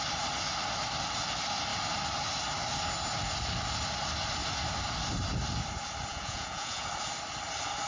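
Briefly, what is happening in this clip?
Air ambulance helicopter's turbine engines running on the ground with the main rotor turning: a steady whine over constant engine and rotor noise.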